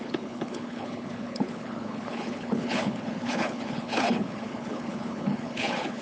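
Engine running with a steady low hum, with a few short knocks and scrapes about halfway through and again near the end.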